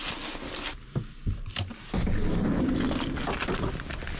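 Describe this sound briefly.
Light clicks and rustling of gear being handled.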